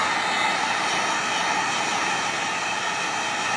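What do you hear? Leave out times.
Handheld embossing heat tool running with a steady, even whir from its fan as it blows hot air onto watercolour paper, melting silver embossing powder into raised lines.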